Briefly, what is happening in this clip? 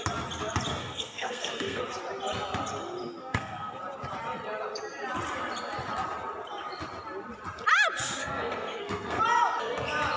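Basketball bouncing and dribbling on a hard court, the thuds echoing in a large covered hall, with players shouting.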